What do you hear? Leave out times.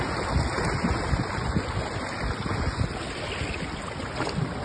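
Wind buffeting the microphone in gusts over the steady wash of surf breaking on the rocks.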